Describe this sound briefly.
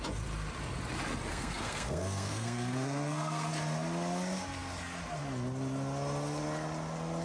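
The 2.4-litre FA24D flat-four of a GR86/BRZ, breathing through an open-pod cold air intake, accelerating hard as the car drives past. The engine note climbs steeply with the revs and drops at each gear change, several times.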